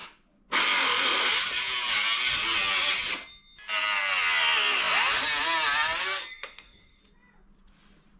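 A power tool cutting through a plastic milk crate: a brief burst, then two runs of about two and a half seconds each, its pitch wavering.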